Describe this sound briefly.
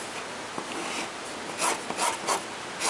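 Fine-tip pen scratching across paper in quick hatching strokes.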